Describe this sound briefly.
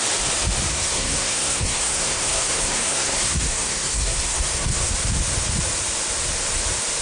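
Steady rushing of a roughly 30 m waterfall plunging into its pool: a dense, even hiss, strongest in the high range.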